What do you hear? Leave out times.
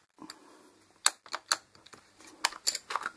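Drill bit pushed into and pulled out of a rotary hammer's SDS chuck: a string of sharp metallic clicks and rattles as the bit's shank and the chuck's locking ball seat and release. The repaired chuck is now holding the bit.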